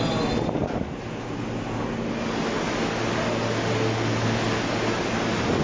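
Inside an R160 subway car: a steady rushing of the running train, wheels on rail, over a low hum. The rushing eases briefly, then grows louder again from about two and a half seconds in.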